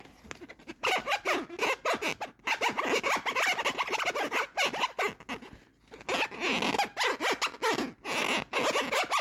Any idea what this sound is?
Sound effects > Objects / House appliances
Squeaking and jabbering.